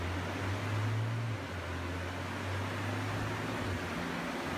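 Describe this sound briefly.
Tuned Porsche 911 Turbo S twin-turbo flat-six on a chassis dyno during a power run: running at a steady low speed.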